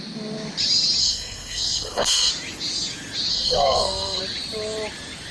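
A driver strikes a golf ball off the tee: one sharp crack about two seconds in.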